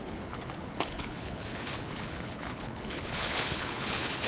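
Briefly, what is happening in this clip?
Hand-picking oyster mushrooms off a fallen log into a thin plastic bag: soft rustling with a few small snaps.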